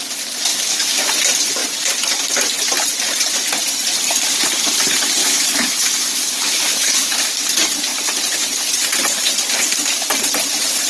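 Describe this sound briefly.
Hail falling hard onto concrete pavement: a steady rushing noise with many sharp clicks of single hailstones striking and bouncing throughout.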